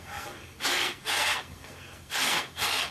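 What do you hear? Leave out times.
A man's forced breathing during a Pilates single-leg stretch: short, sharp exhalations in pairs, two for each knee pull.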